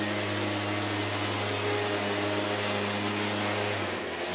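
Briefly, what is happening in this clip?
Backpack motorized mist blower's small petrol engine running at high speed while spraying disinfectant mist. Its revs dip briefly several times and pick back up.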